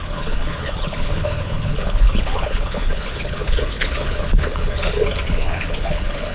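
Water trickling and splashing, with a sharp knock about two-thirds of the way in.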